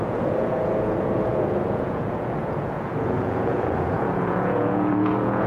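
Steady rumble of vehicle engines across the city. An engine hum grows louder and rises a little in pitch in the second half.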